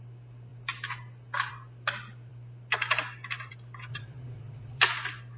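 Wooden craft sticks clicking and clattering against each other and a plastic holder as a hand sorts through them, in a string of short, sharp clicks, with a steady low hum underneath.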